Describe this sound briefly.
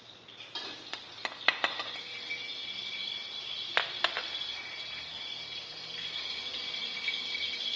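A few sharp clinks and knocks of kitchen utensils.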